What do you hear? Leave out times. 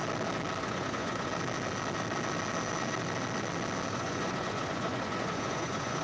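Bell JetRanger III helicopter heard from inside the cabin on approach to a runway: its turbine and rotors make a steady, loud noise with a few steady whining tones.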